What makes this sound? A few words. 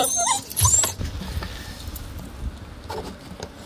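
animal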